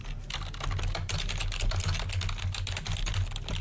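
Computer keyboard typing: a rapid run of key clicks.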